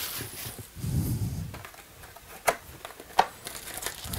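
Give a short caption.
Plastic shrink wrap on a sealed trading-card box being slit and torn off, crinkling, with scattered small clicks and taps as the cardboard lid is opened and the foil card packs are pulled out.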